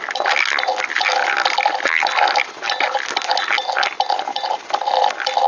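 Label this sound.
resistor leads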